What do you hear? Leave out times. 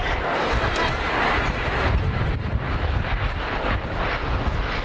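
Outdoor football game sound: wind rumbling on the microphone under distant shouting and talk from players and onlookers.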